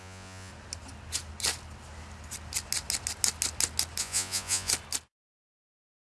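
A striker scraped hard down a flint bar to throw sparks onto fire-tinder shavings. A few single strokes come first, then a quick run of about five strokes a second. It cuts off suddenly.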